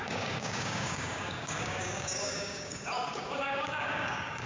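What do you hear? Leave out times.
Indoor basketball game: players' voices calling out over a basketball bouncing on the hardwood court, with sharp knocks scattered through, echoing in a large sports hall.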